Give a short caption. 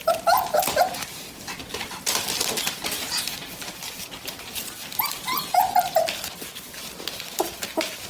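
Border collie puppies about four weeks old whimpering in short, high, scattered calls, with frequent rustling and clicking as they scramble about on newspaper.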